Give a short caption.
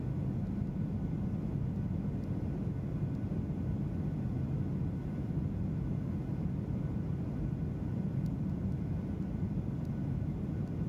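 Steady cabin noise of a Boeing 737 on approach, heard from a window seat beside the wing: an even, deep roar of the jet engines and airflow with no sudden changes.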